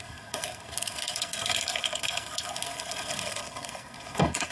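Stampin' Up Fast Fuse adhesive applicator run along the inside seam of a binder: a soft rasp of rapid fine ticks, followed by a few sharp knocks near the end.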